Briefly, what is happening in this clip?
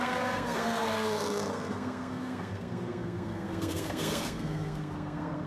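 Race car engines running hard around an oval track, several at once.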